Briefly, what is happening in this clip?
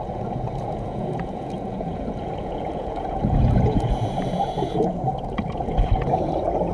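Scuba diver breathing through a regulator underwater.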